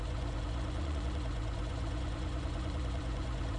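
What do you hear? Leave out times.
2006 Mercury Optimax 225 outboard, a V6 two-stroke direct-injection engine, idling steadily on flushing water. This is a test run after its vacuum lift pump rebuild.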